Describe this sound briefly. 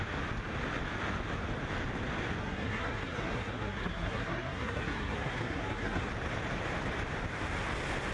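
Motorcycle riding at road speed, with wind rushing over the mounted camera's microphone as a loud, steady rush.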